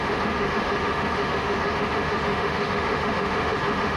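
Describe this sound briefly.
Bo-Bo diesel-hydraulic locomotive's engine idling.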